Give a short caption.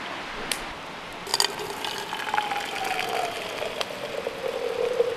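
Water running from a samovar's tap into a glass teapot over loose tea leaves, with a tone that slides down in pitch as the pot fills.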